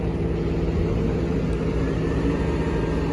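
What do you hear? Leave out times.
Front-loader garbage truck with a Heil Half/Pack Freedom body, its diesel engine running steadily while stopped at a recycling dumpster.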